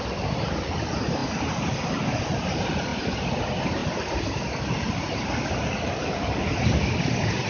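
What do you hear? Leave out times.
Mountain river rapids rushing over boulders: a steady noise of fast-flowing white water.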